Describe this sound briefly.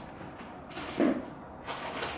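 A kitchen drawer is pulled open and things are handled in and around it.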